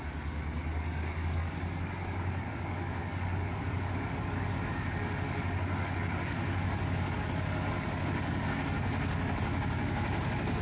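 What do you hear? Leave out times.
A GM/EMD GT26CW-2 type diesel-electric locomotive with a 16-cylinder two-stroke EMD 645 engine approaching with a long freight train.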